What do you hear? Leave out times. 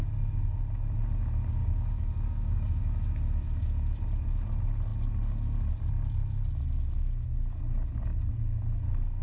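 ATV engine running while driving over a dirt track, a loud low rumble.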